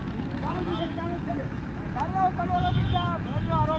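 People's voices at a distance, talking and calling, more of them in the second half, over a steady low rumble.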